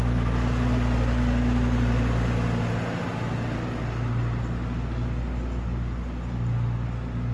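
John Deere utility tractor's diesel engine running steadily as it pulls an arena drag through the sand, a low even hum that eases a little about two and a half seconds in as the tractor moves off.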